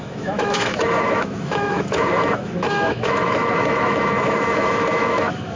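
A printer's motor whining in several short starts and stops, then one steady run of about two seconds that cuts off sharply near the end.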